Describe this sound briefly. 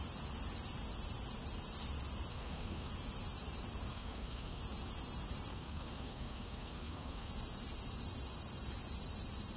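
Cicadas singing in a continuous high-pitched chorus.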